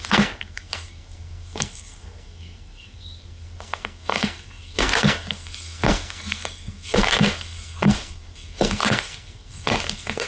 Footsteps on the old wooden floor
I never realized how weird my floor sounds until I recorded this.
The shoewear I used was flipflops.
stairs, cracking, walk, footsteps, feet